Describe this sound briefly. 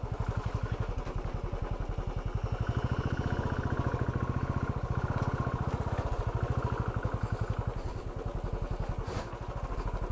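Royal Enfield Bullet 350 single-cylinder engine running under load as the motorcycle is ridden slowly up a rough, rocky dirt trail, with a fast, even beat whose note rises and falls with the throttle.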